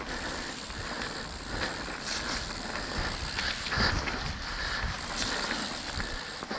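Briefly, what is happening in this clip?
Mountain bike rolling down a wet dirt singletrack: tyres rumbling over dirt and roots, with frequent knocks and rattles from the bike over bumps, and wind on the camera's microphone.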